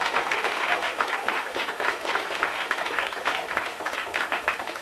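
Audience applauding after a fiddle tune ends, the clapping slowly thinning out and dying away near the end.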